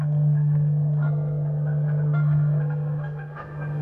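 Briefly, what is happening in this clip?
A large flock of Canada geese honking, many short overlapping honks, over the steady low drone of a single-engine propeller plane flying overhead.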